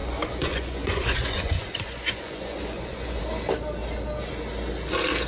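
Handling noises: scattered light clicks and taps, with soft rustling near the end, as things are moved about by hand.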